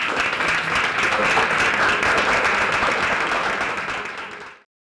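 Audience applauding in a dense patter of claps that dies away near the end and then cuts off.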